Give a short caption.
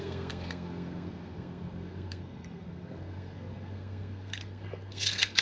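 Stainless-steel manual staple gun being handled.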